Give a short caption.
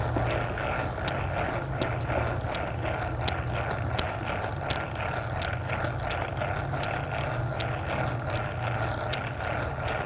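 Hand-operated lever chain hoist on a tripod, ratcheting under load as it lifts a gravestone out of the ground.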